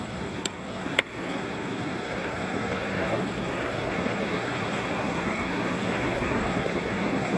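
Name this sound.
ambient noise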